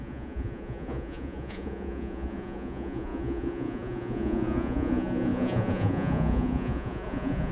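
A low, steady machine hum that swells louder about halfway through, with a few light clicks over it.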